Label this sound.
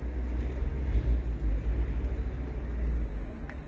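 vehicle engine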